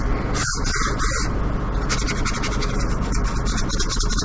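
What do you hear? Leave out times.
Flat bristle brush scrubbing acrylic paint onto a paper painting surface: dry, scratchy rubbing in quick back-and-forth strokes.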